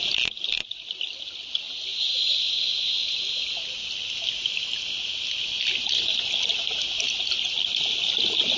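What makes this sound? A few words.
underwater ambience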